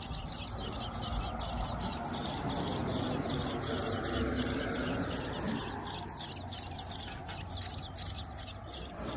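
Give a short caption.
American robin nestlings begging at the nest.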